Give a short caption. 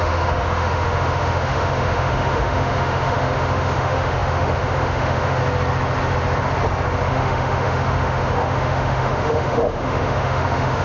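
Cabin noise inside a New Flyer DE60LF hybrid articulated bus under way: a steady low drone from its Caterpillar C-9 diesel and GM-Allison EP50 hybrid drive.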